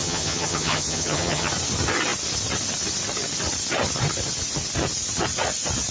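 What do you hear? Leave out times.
Hands squishing and turning raw chicken pieces in a thick spice paste in a pot, giving a string of soft, irregular wet squelches over a steady hiss.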